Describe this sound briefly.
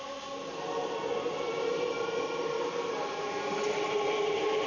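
Choir singing long sustained chords.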